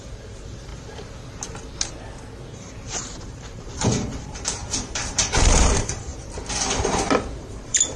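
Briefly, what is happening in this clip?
Scattered sharp clicks and knocks.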